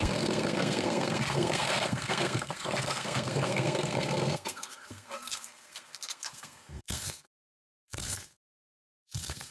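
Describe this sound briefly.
Aluminium pressure cooker on a gas burner hissing loudly as it vents steam.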